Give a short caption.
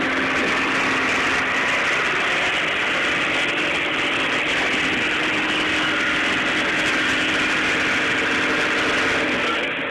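MAN rigid lorry's diesel engine running close by, a loud, steady engine noise with a held low note.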